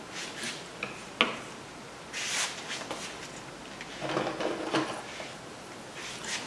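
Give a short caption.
Scattered handling noises: short bouts of rustling and light knocks as things are moved about on a covered work table.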